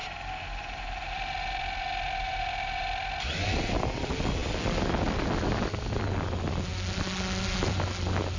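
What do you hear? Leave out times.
DJI Phantom V1.1.1 quadcopter's four brushless motors and propellers, heard from the drone's own camera: spinning at idle.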